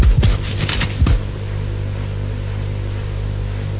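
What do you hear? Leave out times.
Metal spoon clinking against a steel plate: one sharp clink.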